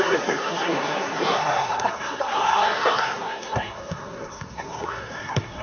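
Football spectators chattering and calling out, several voices overlapping, thinning out about two-thirds of the way through. A few sharp knocks come near the end.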